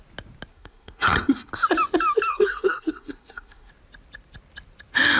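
Laughing voice: a sudden loud outburst about one and a half seconds in, running on as a string of short 'ha-ha' syllables that each drop in pitch, and a second loud burst near the end. Under it runs a faint steady ticking of about four ticks a second.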